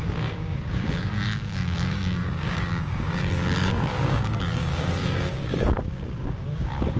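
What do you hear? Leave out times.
Several 450cc-class motocross bikes racing around a dirt track, their engines revving up and down as the riders accelerate, jump and corner.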